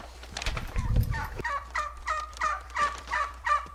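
Domestic poultry calling in a rapid, even series of short harsh notes, about four to five a second, starting about a second in. A brief low rumble sounds under the first calls.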